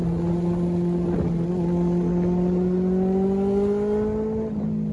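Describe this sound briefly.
Benelli TNT 600i inline-four with an aftermarket IXIL exhaust.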